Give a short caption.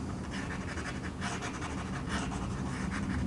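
Fountain pen nib scratching across sketchbook paper in many quick, short, irregular strokes, faint.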